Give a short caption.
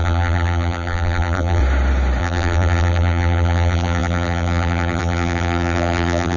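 Wheel loader's diesel engine running as the machine moves and works its bucket, a steady low rumble that grows louder and softer in stretches.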